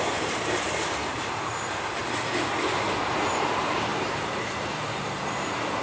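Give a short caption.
Intermodal freight train's container and trailer cars rolling past on steel rails.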